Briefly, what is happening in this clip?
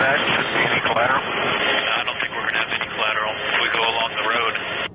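A man's voice over a radio link, thin and narrow-band with the words unclear, over a steady hiss with scattered clicks.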